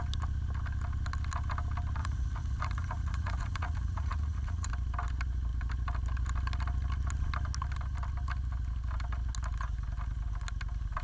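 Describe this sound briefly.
Kawasaki Vulcan Nomad's V-twin engine running steadily as the motorcycle rides in the rain.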